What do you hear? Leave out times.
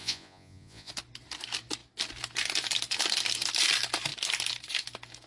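Plastic wrappers of Panini Mosaic football card cello packs being torn open and crinkled by hand. The tearing comes in four stretches.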